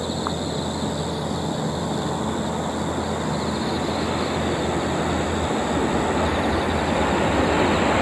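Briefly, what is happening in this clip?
Tohoku Shinkansen high-speed trains passing along a distant elevated viaduct.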